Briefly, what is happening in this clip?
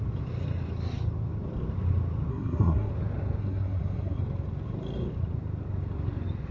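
Low, steady rumble of a running motor vehicle and road noise, swelling louder a few times.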